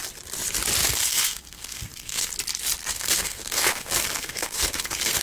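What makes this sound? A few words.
foil wrapper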